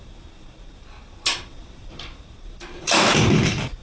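Handling noise from camping gear: a sharp click about one and a half seconds in, a fainter click, then just under a second of loud crackling rustle near the end.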